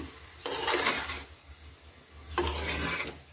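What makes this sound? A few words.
spatula stirring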